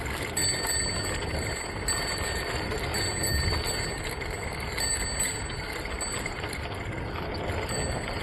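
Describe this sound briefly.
Bicycle rolling along a packed gravel trail: a steady rumble of tyres on gravel and wind on the microphone. Faint high-pitched tones come and go throughout.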